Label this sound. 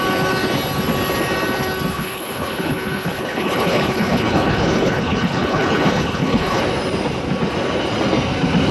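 train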